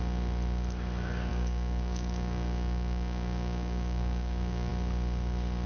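Loud, steady electrical mains hum with a buzzy stack of overtones, with a few faint small clicks over it.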